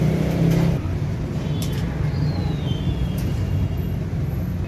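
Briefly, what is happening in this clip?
Steady rumble of road traffic with motor vehicles passing, and a few light knocks.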